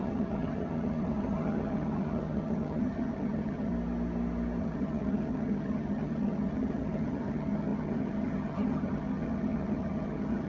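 Steady room hum: a low drone with a fainter, higher steady tone above it and an even hiss, with a couple of very faint clicks.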